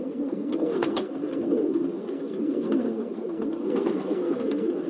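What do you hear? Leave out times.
Many domestic pigeons cooing together in a loft, a steady dense chorus of overlapping low coos, with scattered short clicks and taps.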